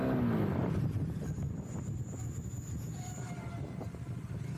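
Bajaj Dominar 400's single-cylinder engine revving with its pitch rising, then falling off about a second in as the throttle closes, settling to a lower steady running. A faint high steady tone sounds for about two seconds in the middle.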